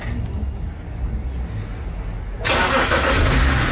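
2010 BMW X5 engine running at a low, steady idle just after being remote-started. About two and a half seconds in, a loud steady hiss comes in over the engine.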